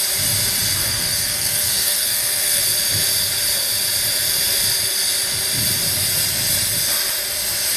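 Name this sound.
steam locomotive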